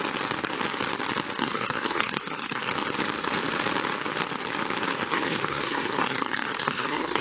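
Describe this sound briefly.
Steady rain falling, the drops pattering on an umbrella canopy overhead as a dense crackle.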